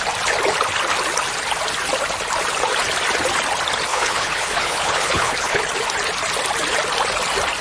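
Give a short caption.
Shallow stream running over rocks and stones: a steady, even trickle of water, mostly light and high with little low rumble.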